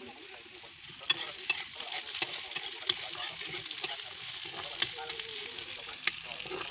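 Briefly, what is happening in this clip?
Meat with minced ginger and garlic sizzling in hot oil in a black kadai while a metal spatula stirs it, scraping and clicking against the pan now and then.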